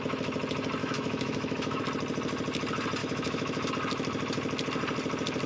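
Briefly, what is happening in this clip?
Small engine running steadily at one constant speed, driving a sugarcane crusher.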